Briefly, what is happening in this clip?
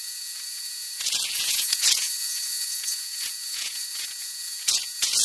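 Compressed-air spray gun spraying contact adhesive onto the back of a high-pressure laminate sheet: a steady airy hiss with a thin high whistle.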